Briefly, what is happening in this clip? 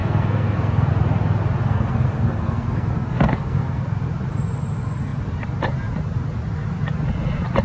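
Steady low rumble of a motor vehicle's engine running, with a few faint clicks.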